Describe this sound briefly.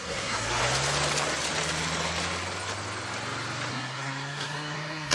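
Car engine running and pulling away, its low hum rising slowly in pitch as it gathers speed.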